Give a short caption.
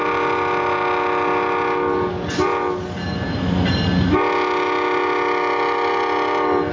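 Amtrak GE P42DC diesel locomotive sounding its multi-tone air horn in a long series of blasts, with brief breaks between them, as it approaches and reaches the platform.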